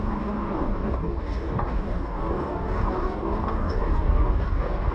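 Fat-tire electric bike ridden over gravel and mud: a steady rumble and rattle of its 4-inch tires and frame on the loose surface, with scattered small clicks.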